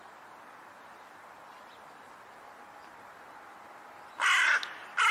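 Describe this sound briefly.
Crow cawing.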